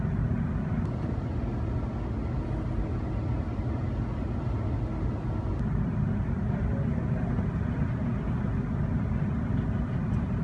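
A steady low rumble of background noise, with a faint thin tone over it for the first half.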